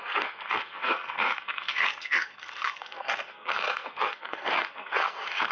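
Ice chips coated in matcha and milk powder crunching as they are chewed, about three crunches a second.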